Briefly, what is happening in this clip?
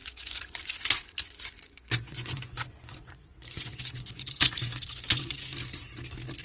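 Plastic clicking and clacking of a Tobot transforming robot toy being folded by hand from robot into car: joints snapping into place and parts knocking together in quick irregular runs.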